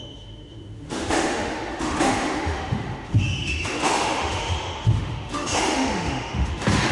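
Squash rally: the rubber ball is struck by rackets and smacks off the court walls about once a second, with sneakers squeaking on the wooden floor between the shots.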